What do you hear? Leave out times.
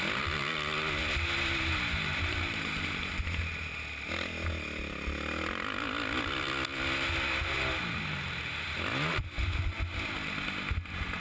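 KTM 450 SX quad's single-cylinder four-stroke engine revving up and down over and over as it is ridden hard.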